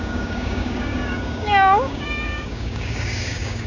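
A domestic tabby cat meows about two seconds in: one short call that rises in pitch, followed by a fainter, shorter one.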